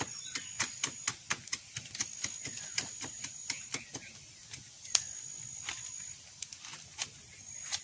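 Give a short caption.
Bolo machete chopping and whittling a wooden stick into a skewer.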